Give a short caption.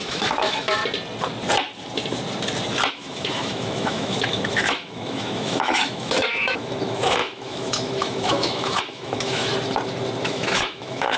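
Kitchen clatter of a knife, cutting board and dishes as fruit is cut and handled, with a steady background hum.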